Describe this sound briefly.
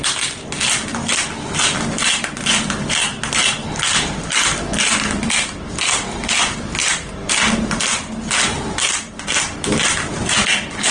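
Hand-held black pepper grinder being twisted over meat.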